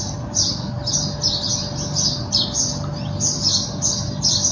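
A small bird chirping over and over, about two to three short high chirps a second, over a faint steady hum.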